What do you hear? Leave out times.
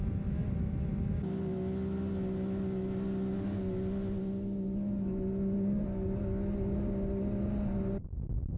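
Can-Am Maverick X3 Turbo's turbocharged three-cylinder engine running hard under full throttle, accelerating uphill in sand, its pitch holding steady.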